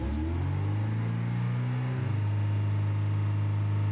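Mercedes 190E 2.0 four-cylinder petrol engine, heard from inside the cabin, revved up from idle and held at a raised speed. About two seconds in, the engine note drops a little and the sound changes as the viscous fan clutch engages and the fan begins spinning with the engine, a sign that the coolant has reached the switching temperature.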